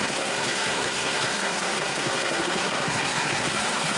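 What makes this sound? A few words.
small engine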